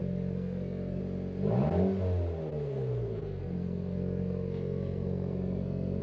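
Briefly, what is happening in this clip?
2018 Honda Civic Si's turbocharged 1.5-litre four-cylinder idling through a freshly fitted Greddy DDR cat-back exhaust and being revved.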